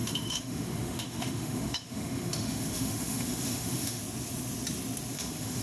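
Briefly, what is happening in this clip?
Chopped onion, garlic and vegetables sizzling in oil in a stainless steel wok, with a metal spatula scraping and clicking against the pan in quick, irregular strokes as they are stir-fried.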